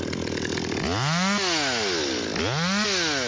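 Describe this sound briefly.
Stihl MS 200T two-stroke top-handle chainsaw revved in seven short throttle bursts, each rising to full speed and falling back, in two groups. Underneath is a steady engine drone at an even pitch.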